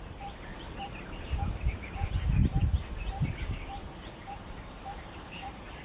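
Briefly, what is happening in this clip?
Small wild birds chirping and calling.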